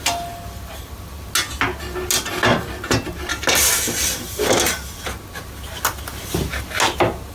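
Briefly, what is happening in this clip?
Scattered sharp metallic clicks and clinks with short rustles: an aluminium bracket and small T-nuts being handled and fitted against the CNC router's aluminium frame.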